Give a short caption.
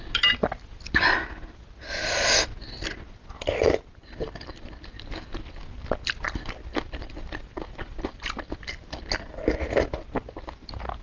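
Close-up mouth sounds of eating bakso, beef meatball soup with rice vermicelli: wet chewing and lip smacks, with a few slurps of the spicy broth from a spoon. Now and then a spoon clinks against the bowl.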